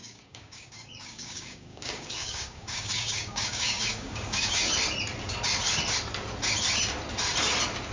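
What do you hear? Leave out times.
Crow cawing loudly.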